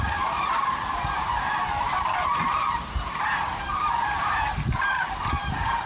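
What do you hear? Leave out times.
A large flock of common cranes flying overhead, many birds calling at once in a continuous overlapping chorus.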